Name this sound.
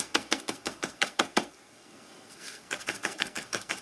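paintbrush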